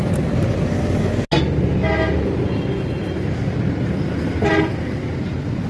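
Steady rumble of passing road traffic, with two short vehicle horn toots, about two seconds in and again a little before five seconds.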